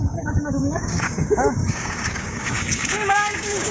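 Compressed air from a dump truck's air tank hissing steadily out of a hose, starting about a second in. It is set up to blow dust out of the truck's air filter elements.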